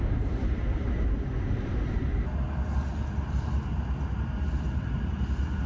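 Shinkansen bullet train running at speed, heard inside the passenger car: a steady, deep rumble of running noise.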